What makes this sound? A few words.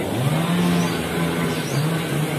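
quail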